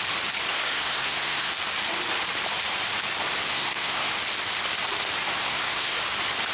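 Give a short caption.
Soft rain falling steadily.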